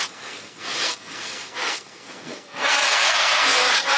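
Audio from the Angry German Kid video played backwards and layered at several pitches (the 'G-Major' effect). Soft rasping noises come first; just before three seconds in, a loud, harsh, sustained shriek begins.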